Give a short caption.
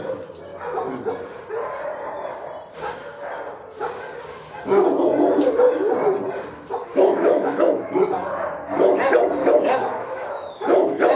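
Dogs barking in a shelter kennel block.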